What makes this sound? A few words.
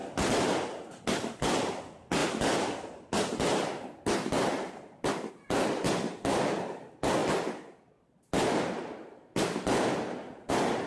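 fireworks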